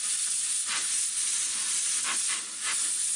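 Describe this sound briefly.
Compressed-air blow gun blasting into a fuel-line quick-connect fitting: one long, loud hiss with small surges, blowing out WD-40 and dirt so the connector releases more easily.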